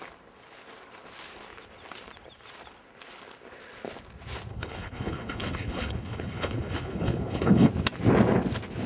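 Footsteps and rustling through dry scrub as the person holding the camera moves quickly through the brush, with handling and rumble noise on the microphone. It grows louder about halfway through, with a sharp snap near the end.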